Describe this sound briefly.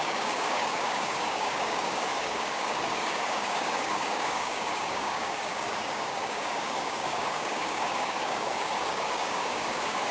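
Heavy downpour of rain pouring steadily onto a shade net and a parked car, an even unbroken hiss.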